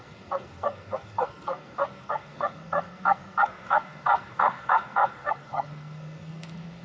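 Turkey yelping: a run of about twenty short yelps, each dropping in pitch, about three a second, growing louder and then tapering off before stopping about two-thirds of the way through.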